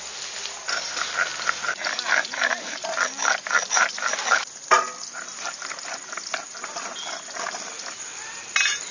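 Spices being ground into a wet paste on a flat grinding stone (shil-nora) with a stone roller: a quick run of rhythmic rubbing strokes for about four seconds, then quieter, with a sharp knock about five seconds in.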